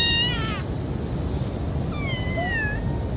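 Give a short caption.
Cats meowing repeatedly: about a dozen drawn-out meows, each falling in pitch.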